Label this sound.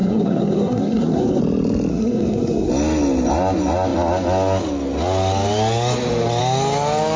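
brush cutter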